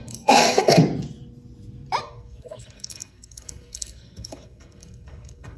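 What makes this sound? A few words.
cough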